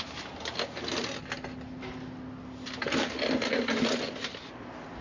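Plastic transmission wiring-harness connector clicking and rattling as it is worked loose by hand, in two flurries of quick clicks, the louder one about two and a half seconds in.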